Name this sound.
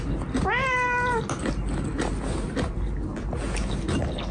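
cat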